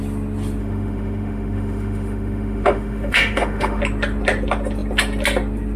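Plastic shampoo bottles being handled on a tiled floor: a quick run of about a dozen sharp clicks and taps over roughly two and a half seconds, starting about two and a half seconds in.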